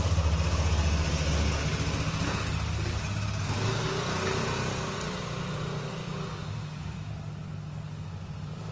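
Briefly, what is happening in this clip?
Yamaha scooter's engine running as the scooter pulls away and rides off, fading steadily into the distance.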